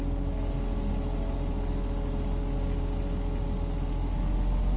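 Kubota mini excavator's diesel engine running steadily while working, with several steady tones over a low rumble; it grows a little louder near the end.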